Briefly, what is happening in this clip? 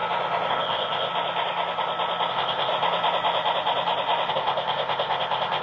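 HO scale model of a Southern Pacific cab-forward steam locomotive running past with its train, giving a fast, even pulsing over a steady low hum.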